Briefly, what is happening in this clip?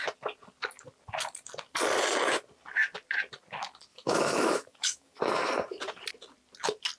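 Close-up eating sounds of mulhoe with somen noodles: steady crunchy chewing of raw seafood and vegetables, broken by several louder slurps of noodles and cold broth.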